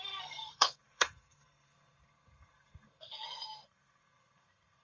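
Goats bleating, two calls of under a second each, one at the start and one about three seconds in. About a second in come two sharp knocks in quick succession, louder than the bleats.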